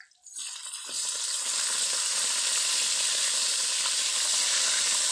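Marinated beef slices and their soy-sauce marinade poured into hot oil in a steel wok, sizzling loudly. The sizzle starts suddenly about half a second in, swells over the next second and then holds steady.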